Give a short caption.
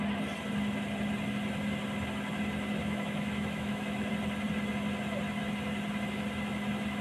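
Heavy-vehicle diesel engine idling steadily, with a strong low hum.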